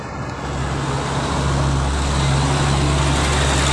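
A heavy vehicle passing close by: a steady low engine drone with a rush of tyre and road noise, building from about half a second in and then staying loud.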